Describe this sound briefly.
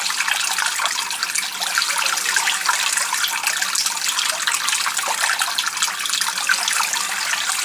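A narrow stream of water pouring and splashing onto a wet surface: a steady trickling splash with a constant fine crackle and no pauses.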